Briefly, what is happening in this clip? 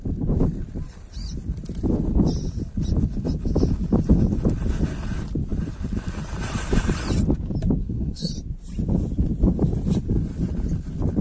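Wind buffeting the microphone in uneven gusts, a low rumble that swells and fades.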